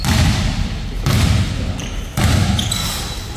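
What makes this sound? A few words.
basketball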